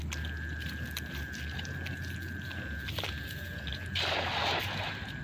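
A cast net hitting the water and splashing once, briefly, about four seconds in. A steady high thin whine runs underneath throughout.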